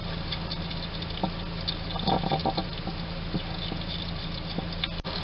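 European hedgehog chewing and crunching food from a dish, a run of small quick clicks and crunches that are busiest about two to two and a half seconds in, over a steady low hum. The sound drops out for an instant near the end.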